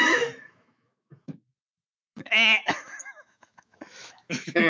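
People laughing: three short bursts of wavering, bleat-like laughter.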